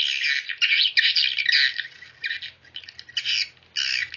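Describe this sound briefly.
Recorded swiftlet lure call ('suara panggil hantaran') played through horn tweeters from a swiftlet sound player.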